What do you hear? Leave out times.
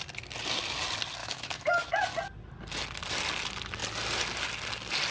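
Cockles tipped from a basket into a metal wok of boiling water and stirred with a wooden spoon, the shells clattering against one another and the pan.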